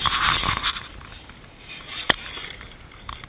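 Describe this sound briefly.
RC4WD Trail Stomper scale RC crawler with an Axial electric motor driving over twigs, roots and dirt. Irregular bursts of scraping and knocking come from the tyres and chassis on the debris.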